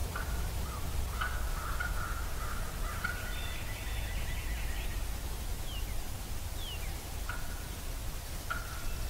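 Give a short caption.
Wild turkeys calling: several bursts of rapid, excited notes.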